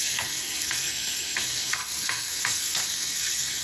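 Ground meat frying in a stainless steel skillet: a steady sizzle. A run of sharp clicks sounds over the first three seconds, one every half second or so.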